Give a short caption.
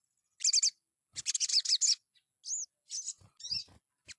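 Male olive-backed sunbird singing.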